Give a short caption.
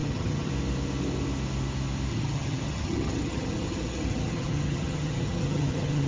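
NV5000 vertical machining center drilling and slotting bent metal parts under coolant: the spindle hums and the coolant hisses steadily.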